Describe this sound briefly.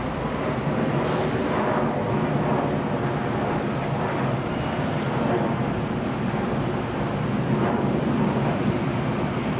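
Electric trains at a station platform: a steady low rumble of traction equipment and wheels.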